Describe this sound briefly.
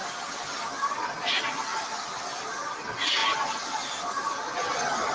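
Handheld hair blow dryer running on high heat and high airflow: a steady rush of air with a faint motor whine.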